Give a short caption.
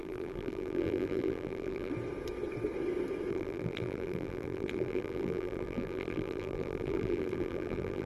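Muffled underwater ambience picked up by a GoPro camera inside its waterproof housing: a steady dull rush with a faint constant tone above it, scattered light clicks and a few soft low thumps.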